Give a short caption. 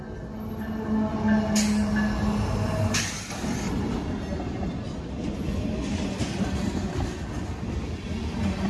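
CSX diesel freight locomotive's multi-chime air horn blowing a long blast, a short one and another long one over the steady rumble of the passing train.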